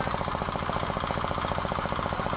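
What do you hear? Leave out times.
Engine of a portable concrete mixer running steadily, with a fast even chugging beat.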